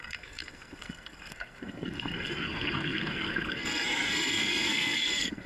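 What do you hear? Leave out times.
Scuba diver breathing through a regulator underwater.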